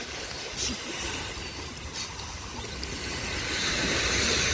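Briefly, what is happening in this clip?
Small waves lapping and washing on a sandy shore, with a low wind rumble.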